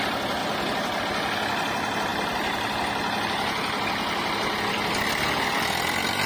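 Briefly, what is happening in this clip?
Eicher 551 tractor's diesel engine running steadily while the hydraulics tip its loaded trolley.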